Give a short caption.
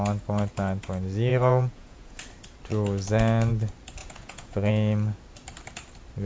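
Typing on a computer keyboard, a run of keystroke clicks as a command is entered in a terminal. A man's voice sounds several times over the typing without clear words.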